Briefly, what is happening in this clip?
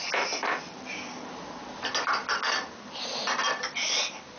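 Plastic toy tea set clattering as a toddler handles it: cups, saucers and a toy teapot knocked and set down in a string of light, irregular clicks and clinks.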